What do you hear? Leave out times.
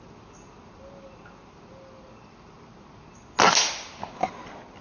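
A single shot from an Umarex Komplete NCR .22 nitrogen-powered air rifle fired offhand.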